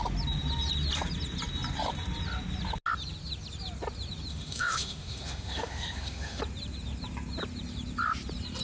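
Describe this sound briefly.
Mother hens clucking among a brood of chicks that cheep without pause.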